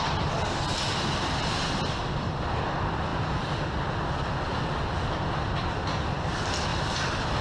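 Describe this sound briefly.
Ice hockey play in an indoor rink: a steady low rumble.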